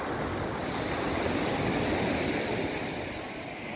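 Sea surf: a wave breaks and washes up the beach. The rush swells to a peak about one and a half seconds in, then dies away.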